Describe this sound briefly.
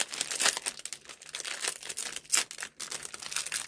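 Plastic ice cream bar wrappers crinkling and crackling as they are torn open and peeled off chocolate-coated ice cream bars.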